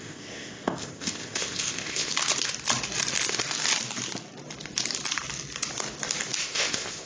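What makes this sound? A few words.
candy wrapper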